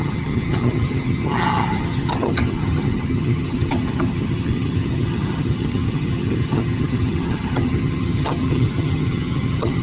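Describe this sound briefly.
Pliers gripping a spin-on engine oil filter, giving a scattered series of sharp metallic clicks as the jaws are set and worked on the filter, over a steady low hum.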